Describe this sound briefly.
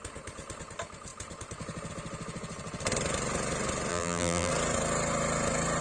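KishonKraft KK-IC-200P 5 HP four-stroke petrol power weeder engine starting up and running.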